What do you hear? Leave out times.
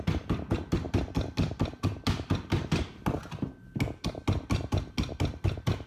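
A knife's wooden handle pounding raw potato pieces in a small metal cup, crushing them toward a juice.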